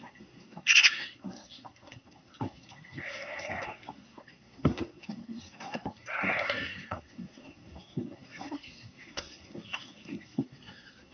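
Mor-breed lambs bleating, with two longer bleats about three and a half and six and a half seconds in, among scattered short knocks and rustles.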